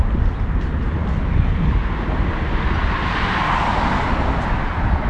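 Wind buffeting a GoPro's microphone while cycling, a steady low rumble. Over it a passing vehicle's hiss swells to a peak about three and a half seconds in and fades.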